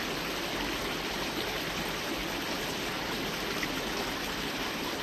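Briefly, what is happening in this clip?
Steady rush of flowing stream water.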